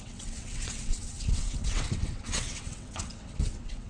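Glossy photo cards and paper handled in gloved hands: soft rustling and sliding of card against card, busiest in the middle, with a few light taps and clicks and a sharper tap near the end.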